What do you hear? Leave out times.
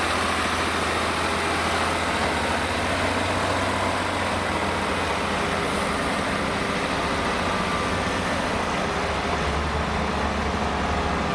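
Heavy diesel engines of a Volvo EC480D L crawler excavator and a Mercedes-Benz Actros tipper truck running steadily, with the truck driving off across the dirt.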